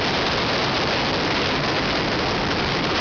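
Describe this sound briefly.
Loud, steady wind buffeting the microphone of a camera on a motorcycle riding at road speed, mixed with the bike's engine and tyre noise.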